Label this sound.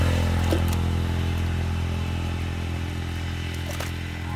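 engine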